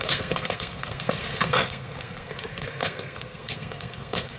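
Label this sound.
clicks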